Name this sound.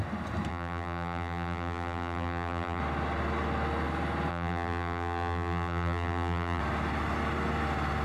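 tractor engine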